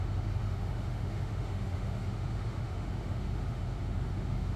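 Steady low hum of an Alsthom diesel-electric locomotive's engine as it moves slowly along the track, with road traffic beneath it.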